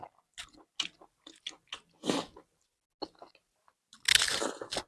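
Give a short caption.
Close-miked chewing and crunching of a hand-eaten meal of pork and rice: wet, crisp mouth clicks in irregular bouts with short pauses between.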